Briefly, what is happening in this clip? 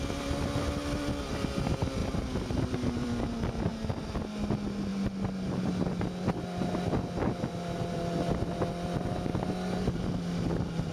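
Honda CBR600 F2's inline-four engine running on the move over steady wind buffeting.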